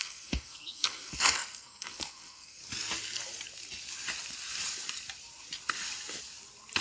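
Dry grass and weeds rustling and crackling as they are pulled up by hand, with scattered crunches and soft thumps of clods of soil.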